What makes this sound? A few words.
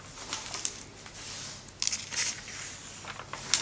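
paper pages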